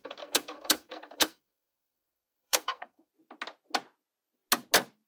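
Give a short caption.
Small magnetic balls clicking and snapping together as a sheet of them is pressed and folded by hand.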